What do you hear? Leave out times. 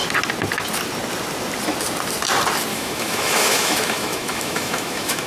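Soft, faint dabbing and scraping of a flat brush spreading tacky glue over a paper book page.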